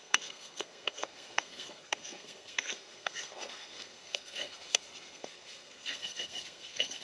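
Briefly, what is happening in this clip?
Small hatchet carving a hard persimmon billet.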